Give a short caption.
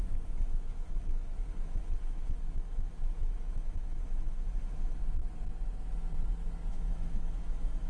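Mercedes-Benz Unimog's engine and drivetrain heard from inside the cab while driving, a steady deep rumble.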